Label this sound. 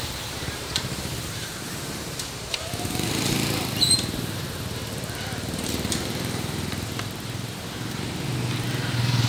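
motorcycle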